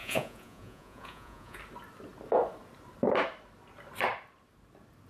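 Drinking from a plastic water bottle after unscrewing its cap, close to the microphone: three or four short, sharp sounds spread over a couple of seconds, a little under a second apart.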